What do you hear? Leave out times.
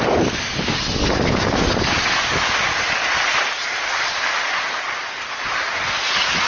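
Skis hissing and scraping over packed snow in swelling waves, with wind buffeting the microphone in low gusts.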